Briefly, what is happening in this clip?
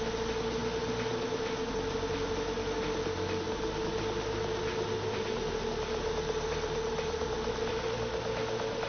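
Motors and propellers of a 7-inch FPV quadcopter (1200kv brushless motors) whining steadily at one pitch in cruising flight.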